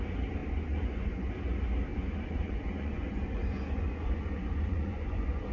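Steady low rumble with a faint hiss: indoor room noise with no distinct event.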